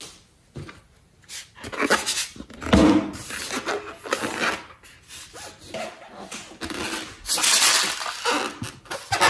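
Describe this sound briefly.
Hands rubbing and squeezing a filled rubber balloon, giving irregular squeaks and rustles.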